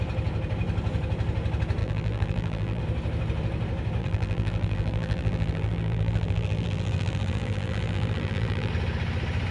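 Engine of a small passenger river boat running steadily underway, a fast even chugging with a strong low hum.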